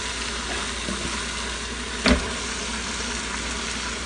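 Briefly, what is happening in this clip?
Onion-tomato masala sizzling with a steady hiss in an Instant Pot on sauté mode as pieces of raw goat meat are dropped in, with a few brief knocks.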